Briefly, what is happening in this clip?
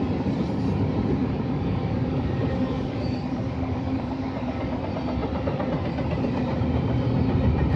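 Long intermodal freight train of double-stack container cars and trailer-carrying flatcars rolling past, a steady rumble and rattle of steel wheels on rail with a steady low hum.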